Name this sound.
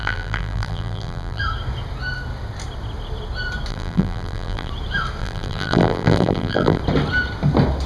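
plastic toy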